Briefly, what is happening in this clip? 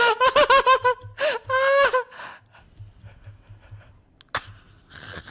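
A man laughing hard in bursts.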